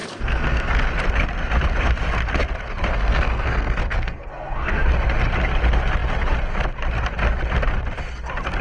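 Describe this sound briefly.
Onboard sound from a camera riding on a Traxxas RC truck as it drives over rough grass and dirt.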